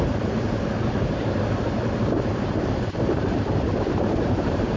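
Wind buffeting the microphone over the steady low hum of a boat's engine, with water washing alongside the hull.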